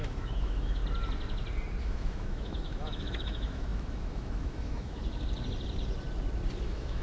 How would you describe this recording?
short walk over the cemetery of Esch-sur-Alzette, (Sony PCM D50, Primo EM172)